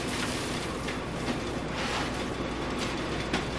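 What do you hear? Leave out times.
Steady hum and rush of an air conditioner with a café's machinery behind it, with scattered light clicks and clatter from someone handling things at a work counter.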